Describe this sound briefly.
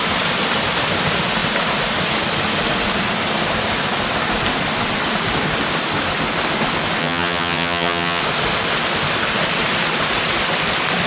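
Steady rushing of a small two-step waterfall, about 7 m high, falling into its stream.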